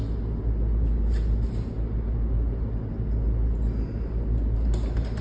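Steady low rumble of background noise, with a few faint clicks from the scooter's handlebars being handled, about one and a half seconds in and again near the end.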